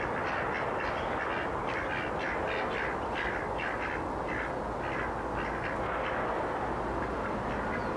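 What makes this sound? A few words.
duck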